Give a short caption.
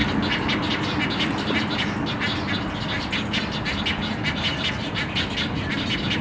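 Birds of an egret rookery calling together: a continuous dense chatter of rapid clicking and chirping calls.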